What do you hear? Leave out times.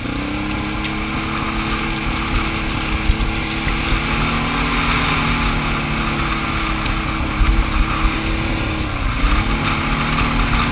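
Quad ATV engine running under way on a gravel trail, its pitch holding steady and dipping briefly a few times as the throttle is eased or a gear is changed.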